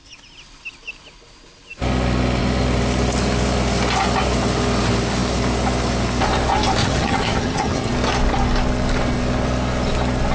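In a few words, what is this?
excavator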